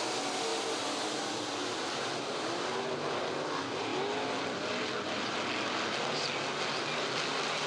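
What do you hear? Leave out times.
A pack of B-Mod dirt track race cars' V8 engines running at racing speed, a loud, steady drone of many engines at once. Their notes rise and fall as the cars accelerate and lift through the turns.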